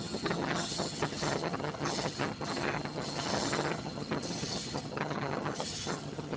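Old GE diesel-electric locomotive running along the track, with wind buffeting the microphone at the front of the engine and an irregular clatter of wheels on rail.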